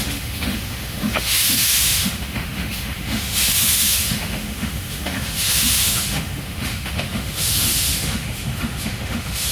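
LMS Princess Coronation Class steam locomotive Duchess of Sutherland pulling away, heard as bursts of steam hiss about every two seconds that grow fainter as it draws off, over a steady low rumble.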